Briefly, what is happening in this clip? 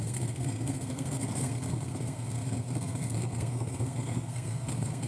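De Tomaso Pantera's Ford 5.8 L Cleveland V8 running at low revs through its quad exhaust as the car creeps away, with a few short rises in pitch from light throttle.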